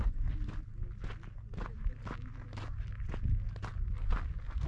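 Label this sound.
footsteps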